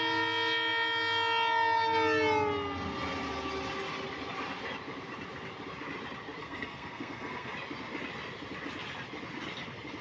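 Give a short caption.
Delhi–Bikaner Intercity Express passing at speed.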